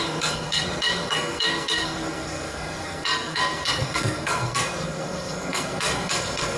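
Sharp metallic ticks or taps, about three a second, in three runs with short pauses between them.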